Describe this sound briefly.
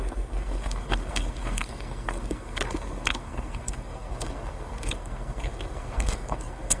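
People chewing and biting food close to the microphone, with metal forks and knives clicking and scraping against a cast-iron griddle at irregular moments.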